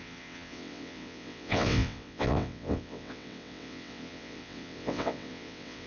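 A few sharp knocks over a steady hiss: two loud ones about one and a half seconds in, less than a second apart, a softer one just after, then a quick rattle of small knocks near the end.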